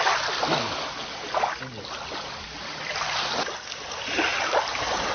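River water lapping and splashing at the shore, a steady watery rush.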